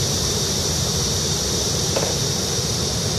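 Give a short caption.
Steady drone of road traffic from the nearby elevated road, with a constant high-pitched buzz laid over it.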